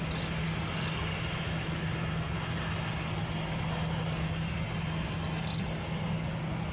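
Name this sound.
outdoor ambience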